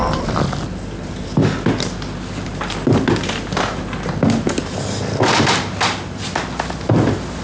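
Slow footsteps of heeled boots on a hard floor: four distinct heel strikes roughly a second and a half apart, with a brief soft rustle between the third and fourth.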